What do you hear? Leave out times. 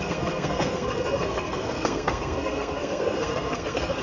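Vélorail (pedal rail bike) rolling along old railway track, its steel wheels making a steady rumble with scattered clicks over the rail joints.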